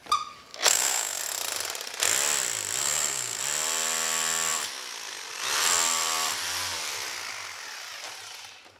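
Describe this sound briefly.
Electric rotary hammer driving its bit into a bowling ball to break out the thumb insert, running in several long bursts with short stops between them, the motor pitch rising and falling as it bears down.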